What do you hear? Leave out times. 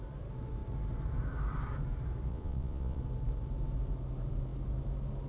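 Car driving, heard from inside the cabin: a steady low engine and road rumble.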